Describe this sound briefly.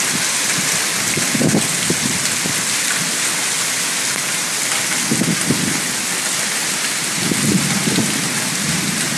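Steady hiss of heavy rain falling.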